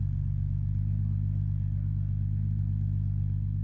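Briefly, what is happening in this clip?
Chevrolet Omega 3.6 V6 idling steadily through a straight-through exhaust with the catalytic converters removed and 5-inch stainless steel sport mufflers, a low, even rumble from the tailpipes.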